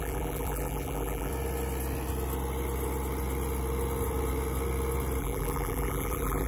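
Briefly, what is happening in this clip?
Massey Ferguson 385 tractor engine running steadily, driving a super seeder.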